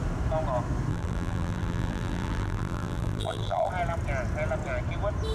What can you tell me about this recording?
Speech > Solo speech
Huýt Sao 25 Ngàn, 25 Ngàn Ký Huýt Bao Ngọt
Man sell orange fruit say 'Huýt sao 25 ngàn, 25 ngàn ký huýt, bao ngọt'. Record use iPhone 7 Plus smart phone 2025.12.23 16:56.
business, fruit, male, man, orange, sell, viet, voice